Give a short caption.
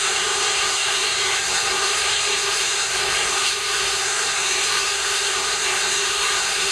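Bosch 500 router on a small CNC machine running steadily with a high whine as its bit mills a pocket in hardwood.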